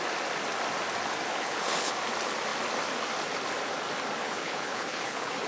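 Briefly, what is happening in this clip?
Small creek water running steadily, an even rushing babble.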